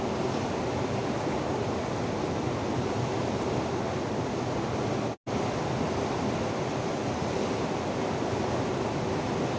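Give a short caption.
Steady rushing of a fast-flowing river over rocks and rapids, an even noise without change.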